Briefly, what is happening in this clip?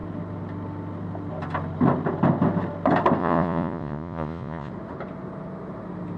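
A CASE backhoe loader's diesel engine running steadily while its bucket digs into rocky gravel.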